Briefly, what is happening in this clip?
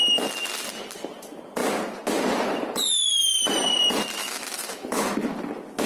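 Fireworks going off in quick succession: a steady run of sharp bangs from shells launching and bursting.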